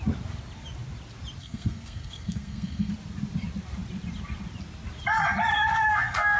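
A rooster crowing once, a single call of about a second and a half near the end, dropping slightly in pitch as it ends.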